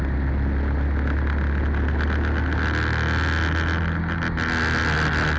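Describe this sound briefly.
Racing kart engine running hard through laps of a circuit, picked up close by an onboard camera.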